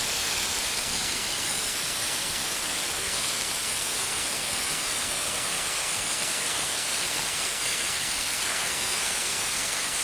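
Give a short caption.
Steam locomotive venting steam: a loud, steady hiss that holds an even level throughout.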